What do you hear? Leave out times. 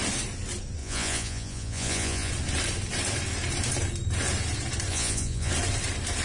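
Crisp fried cassava sticks rustling and crackling against each other and a steel bowl as a hand tosses and mixes them, with a few sharper clicks among the irregular scratching.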